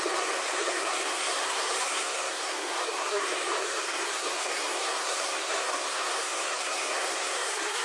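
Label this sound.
hair dryer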